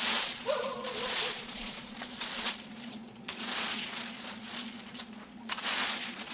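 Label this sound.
rake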